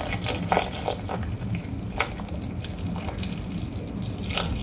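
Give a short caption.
Chicken stock poured in a thin stream into a glass pot of chopped cauliflower and potato, trickling and splashing as the pot fills.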